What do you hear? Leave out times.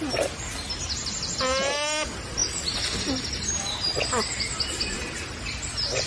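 Small birds chirping and calling now and then over a steady low background rumble.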